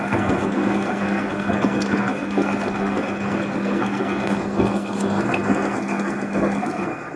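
Daewoo DWD-FT1013 front-loading washing machine turning its empty drum on a drum-clean cycle: a steady motor hum with water sloshing in the drum, which stops near the end.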